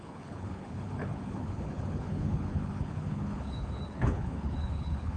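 Hydrogen fuelling station running during a fill, a steady low mechanical rumble, with a faint high tone that comes and goes. A sharp click comes about four seconds in, and a louder thump near the end.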